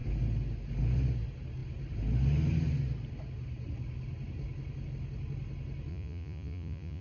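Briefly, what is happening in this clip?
Tow vehicle's engine pulling a tandem-axle travel trailer forward onto plastic leveling blocks.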